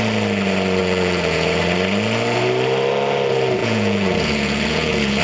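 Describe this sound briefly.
Ferrari F40's twin-turbo V8 revved while standing still, its exhaust note swinging up and down in repeated blips.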